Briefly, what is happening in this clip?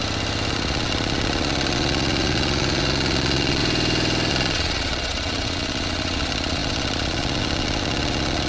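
A motor engine running.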